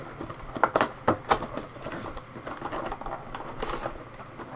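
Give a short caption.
Hands opening a box of Panini Prime Cuts trading cards.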